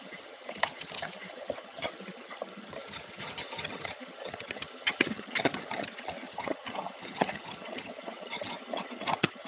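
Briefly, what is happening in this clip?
Bouvier des Flandres eating, with a steady run of irregular chewing and crunching noises and a few sharper clicks.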